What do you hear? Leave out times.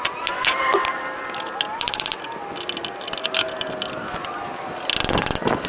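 Time-lapse sped-up sound of shed lumber being knocked apart: quick sharp hammer knocks on wood.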